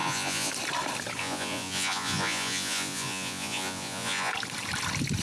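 Hands splashing and squelching in shallow muddy water, with irregular small splashes and drips.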